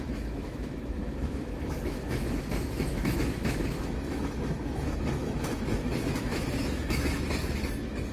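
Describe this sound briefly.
Freight train of tank cars and covered hopper cars rolling past at close range: a steady rumble of steel wheels, with a constant run of clicks and clatter as the wheels cross the rail joints.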